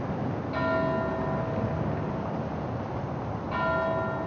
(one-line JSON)
{"title": "Reuterstrasse: Balcony Recordings of Public Actions - Public Clapping Day 03", "date": "2020-03-23 19:16:00", "description": "Clapping was less today. But the quietness of the street is remarkable.\nPCM D100 from the balcony.", "latitude": "52.49", "longitude": "13.43", "altitude": "43", "timezone": "Europe/Berlin"}